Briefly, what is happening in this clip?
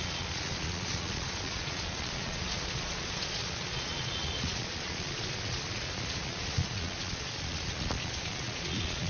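Heavy rain pouring steadily onto paved paths, puddles and foliage. There is one sharp knock late on.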